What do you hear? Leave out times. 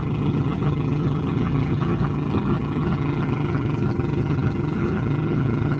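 1989 Mercury 100 two-stroke outboard motor at a steady fast idle, about 1200 to 1400 RPM.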